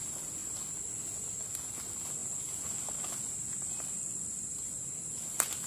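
A steady, high-pitched drone of insects, with faint footsteps through grass and undergrowth and one sharp click about five and a half seconds in.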